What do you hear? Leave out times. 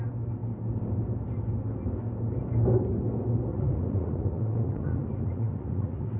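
Running noise of a Meitetsu 6500 series electric train heard from inside the driver's cab: a steady low hum from the motors and wheels on the rails.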